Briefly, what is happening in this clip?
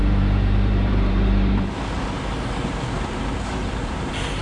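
Scania S650's 16-litre V8 diesel running steadily at low revs, an even low hum.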